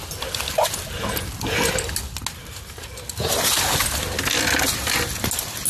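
Hunting hounds close by, one giving a short whine about a second in, followed by rustling and crunching in leaf litter from the middle on as the dogs and men shift around.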